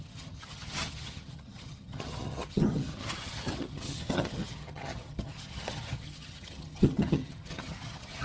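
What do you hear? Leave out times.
Clear plastic packing bags crinkling and rustling as the microscope parts are lifted out and unwrapped.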